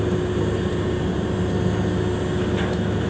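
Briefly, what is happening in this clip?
Steady low machinery drone from a large ship moored close by, a hum with one constant tone, like its engines or generators running. A few faint clicks sound over it.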